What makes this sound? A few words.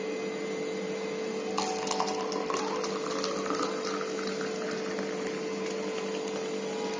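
pouring liquid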